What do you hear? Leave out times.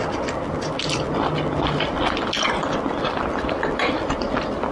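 Close-miked chewing and wet mouth sounds of a person eating.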